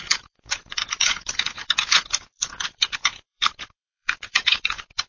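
Typing on a computer keyboard: a quick, irregular run of key clicks with a short pause near the end.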